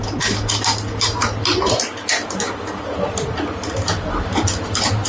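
Irregular small metal clicks and clinks as screws are set into the gearbox mounting plate of a fully automatic washing machine, over a low steady hum.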